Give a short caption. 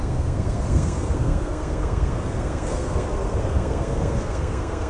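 Wind buffeting an outdoor microphone: a low, uneven rumble that slowly eases off.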